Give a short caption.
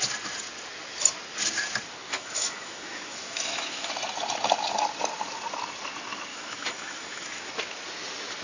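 Tea being made.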